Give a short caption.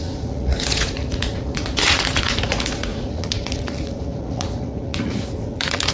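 Soft, irregular crunching and crinkling: a crunchy sesame pretzel snack and its packet being handled, broken and eaten, in scattered crackles with a few louder clusters.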